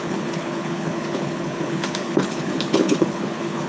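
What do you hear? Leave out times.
Hot glue being applied to a small plastic part.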